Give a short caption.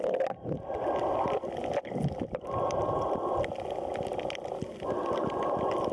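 Muffled gurgling and sloshing of shallow sea water around a camera held just under the surface, a steady dull underwater rush.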